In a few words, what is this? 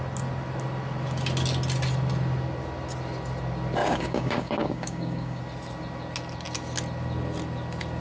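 plastic enclosure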